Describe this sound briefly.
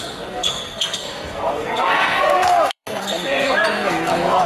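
Basketball being dribbled and bounced on a hardwood court, with players' and spectators' voices echoing in a large sports hall. The sound drops out briefly several times at edits.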